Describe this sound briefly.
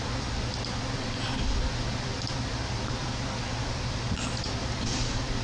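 A few scattered, quiet computer mouse clicks at irregular intervals, over a faint steady low hum.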